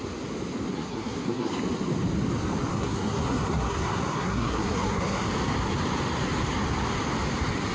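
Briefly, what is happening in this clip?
Ocean surf washing ashore.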